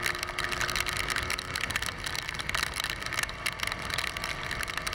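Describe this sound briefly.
Scooter riding on a rain-soaked road: the engine's steady drone, edging slightly up in pitch, under a loud, continuous rush of tyre spray and wind.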